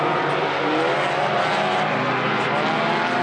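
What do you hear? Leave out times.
Tuner-class race cars' engines running hard on the track. Several engine notes overlap, their pitch rising and falling as the cars go through the turn and onto the straight.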